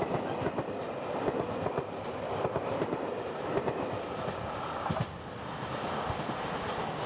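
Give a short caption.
A JR Hokkaido 731 series and 733 series electric multiple unit passing close by on a curve, its wheels clacking rhythmically over the rail joints.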